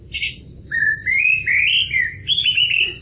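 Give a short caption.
Birds chirping and whistling in short calls, with a steady high insect trill running underneath, like a nature ambience.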